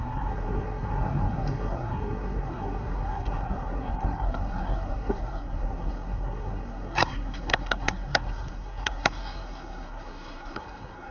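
Steady road and engine rumble inside a moving car's cabin, recorded by a dashcam. A quick, uneven run of about seven sharp clicks comes about seven and a half seconds in, and the rumble eases off over the last few seconds.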